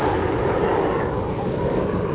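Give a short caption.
Aermacchi MB-339 jet trainers of the Frecce Tricolori flying a display, their Rolls-Royce Viper turbojets making a loud, continuous roar. The roar swells and sweeps slowly up and down in pitch as the jets manoeuvre past.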